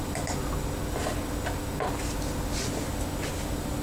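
Several faint computer mouse clicks at irregular intervals, one sharper click about two seconds in, over a steady low background hum.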